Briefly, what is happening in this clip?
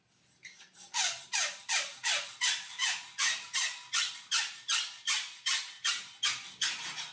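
Hacksaw cutting a perforated sheet-metal cable tray clamped in a bench vise.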